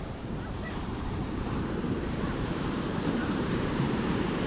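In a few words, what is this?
ocean waves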